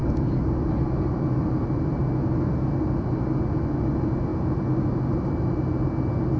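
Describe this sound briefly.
Steady cabin noise of a Boeing 737 MAX in flight, heard from a window seat beside the wing: the drone of its CFM LEAP-1B engines mixed with the rush of air past the fuselage, with a faint steady high tone over it.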